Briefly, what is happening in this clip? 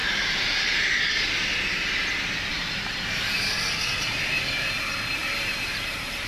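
Cessna Citation S/II business jet's twin turbofan engines rushing as it lands and passes by.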